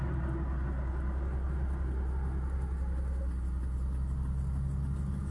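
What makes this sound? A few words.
helicopter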